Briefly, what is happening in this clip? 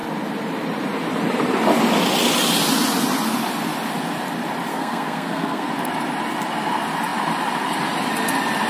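Alstom Citadis Dualis tram-train arriving and braking, its wheels rolling on the rails under an electric motor whine that falls steadily in pitch as it slows to a stop.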